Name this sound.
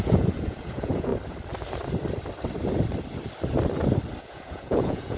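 wind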